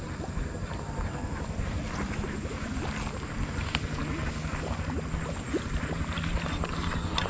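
Small boat motor running steadily, a low even drone, with a constant thin high whine above it.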